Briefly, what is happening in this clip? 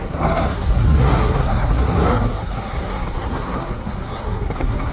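Commencal Supreme DH29 downhill mountain bike descending a trail at speed: a steady rush of wind on the camera's microphone and knobby tyres on dirt, with frequent knocks and rattles from the bike over bumps.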